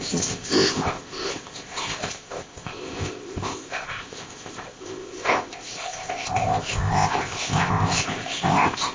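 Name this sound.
dog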